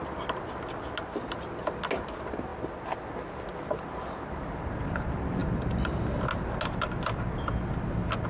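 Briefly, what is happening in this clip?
Scattered sharp clicks and taps of a soft-top latch and its screws being handled and fitted against the windshield header.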